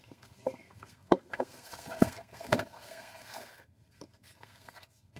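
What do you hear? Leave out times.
Cardboard boxes being handled and set down on a hard floor.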